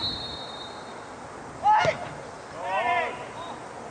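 A referee's whistle blows briefly, fading within the first second, then about two seconds in a football is struck hard from a free kick, a single sharp thud and the loudest sound.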